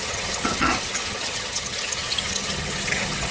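Sliced onions sizzling in hot oil in a metal pressure cooker as they are stirred with a wooden spoon, the onions still pale. A sharp knock a little over half a second in, with a lighter click before it, as the spoon strikes the pot.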